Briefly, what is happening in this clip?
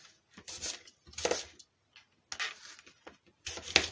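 Kitchen knife cutting an apple into cubes on a plastic cutting board: about a dozen separate short cuts at an uneven pace, with quiet gaps between.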